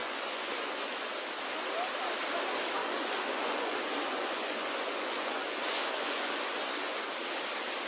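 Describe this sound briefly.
Small waves breaking and washing up on a sandy beach: a steady hiss of surf that slowly swells and eases.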